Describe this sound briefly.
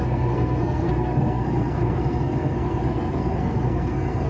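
Steady engine drone and road noise inside a moving truck's cab.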